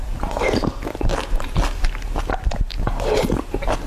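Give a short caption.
Close-miked eating sounds: soup sipped from a spoon and chewed, with many short sharp clicks throughout.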